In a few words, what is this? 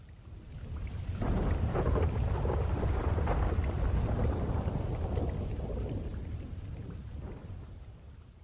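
thunder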